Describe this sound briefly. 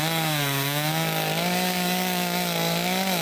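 Two-stroke gas chainsaw cutting a log.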